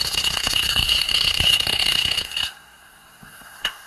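Hand-held turning tool cutting a wooden sphere spinning on a wood lathe: a loud scraping with a steady high whine in it, taking light cuts to chase off the last ghost ridge of the sphere. There is a short break just after the start. The tool comes off about two and a half seconds in, leaving the lathe running quietly, with a single click near the end.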